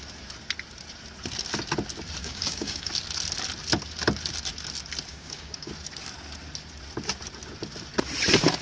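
Crinkling and small clicks of a reflective foil window cover being handled and pressed into a Jeep's side window, with a louder rustle about eight seconds in.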